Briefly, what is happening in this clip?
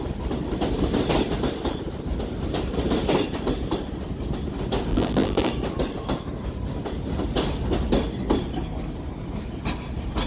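R211 subway train running along the track, its wheels clacking over rail joints with a steady rumble.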